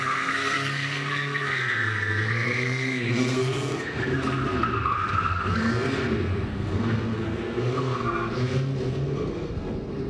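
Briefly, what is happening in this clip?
Rally car engine revving hard and dropping back again and again as the car is driven around a tight cone course, with tyres squealing through the turns.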